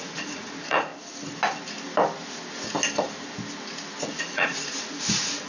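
A wooden rolling pin rolling out thin dough on a hard pastry board, with irregular sharp knocks and clacks as the pin strikes and is set down on the board, about six in all.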